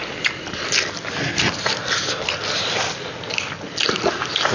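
People eating by hand: irregular wet chewing smacks and crunchy bites of fried chargha chicken and biryani rice, with a few sharper clicks standing out.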